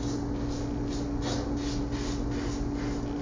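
Merkur 34C double-edge safety razor scraping through a day and a half of stubble on lathered skin in quick short strokes, about three a second. It is a faint, dry rasp over a steady low hum.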